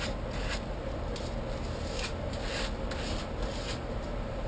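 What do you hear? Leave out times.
A card scraped in short rasping strokes across a stencil on a paper page, spreading acrylic paint through it, about ten strokes in three bursts.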